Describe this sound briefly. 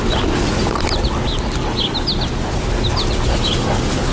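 Rubber squeaky dog toys squeaking as English Springer Spaniel puppies chew and carry them.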